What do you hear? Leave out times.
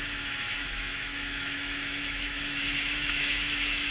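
Arctic Cat snowmobile's four-stroke triple on a trail ride.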